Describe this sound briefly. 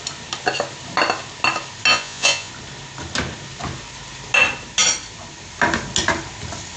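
Chopped onions frying in a nonstick frying pan, a spatula clicking and scraping against the pan as they are stirred. It opens with a loud rush of noise.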